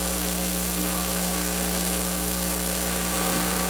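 Steady electrical mains hum: a low hum with a ladder of higher even tones above it, unchanging throughout.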